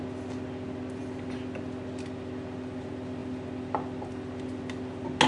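Wooden spoon stirring thick peanut satay sauce in a stainless steel saucepan: soft squelching with a few light knocks of the spoon against the pan, the sharpest one near the end. A steady hum runs underneath.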